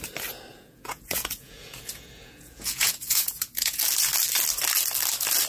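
Pokémon TCG Evolving Skies foil booster pack crinkling and tearing as it is opened, starting about two and a half seconds in after a few light clicks of cards being handled.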